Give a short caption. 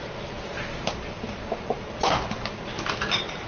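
A steel spoon clinking against bowls and a container: scattered sharp clinks.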